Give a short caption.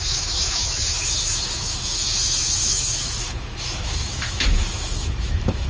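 Aerosol can of spray adhesive hissing in bursts.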